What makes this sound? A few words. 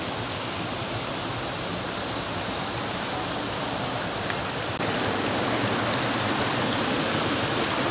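waterfall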